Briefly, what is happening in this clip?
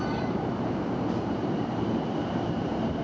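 A JR East E233-5000 series electric train departing the platform.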